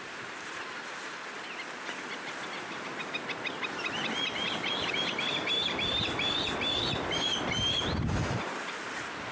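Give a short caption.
Osprey fledgling begging calls.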